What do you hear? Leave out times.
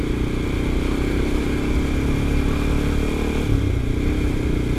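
Kawasaki Ninja 250 FI engine running steadily at road speed, heard from a helmet camera with wind rush over the microphone.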